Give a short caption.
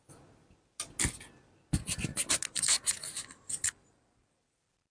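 Irregular bursts of scraping and clicking, in several short clusters.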